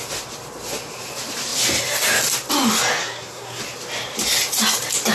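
A person's breathy puffs and sniffs while swinging a toy sword, with a short falling grunt about two and a half seconds in and a couple of light clicks near the end.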